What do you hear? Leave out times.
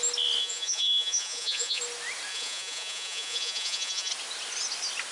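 Wild birds calling and singing outdoors, with clusters of high chirps and trills coming and going.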